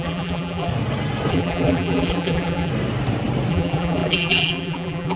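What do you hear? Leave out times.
Road traffic running past with steady engine hum.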